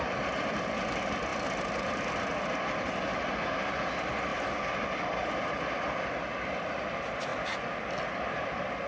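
Freight train of tank cars rolling away along the track, its steady wheel-on-rail noise slowly fading as it recedes, with a few faint clicks about seven and a half seconds in.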